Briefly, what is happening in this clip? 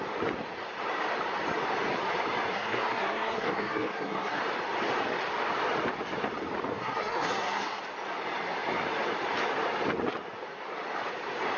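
Goods train of covered wagons rolling past close by at speed: a steady loud rush of wheel-on-rail noise with repeated clacks as the wheels run over the rail joints.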